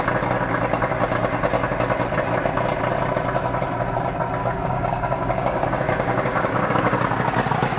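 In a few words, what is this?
outboard motor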